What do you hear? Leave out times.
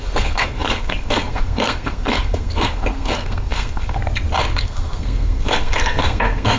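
A person eating cold acorn-jelly soup (muksabal).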